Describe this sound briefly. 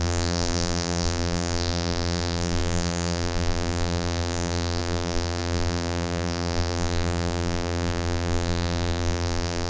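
Wind rushing through pine trees as a steady, faint hiss. Small forest birds twitter in quick high chirps on and off throughout.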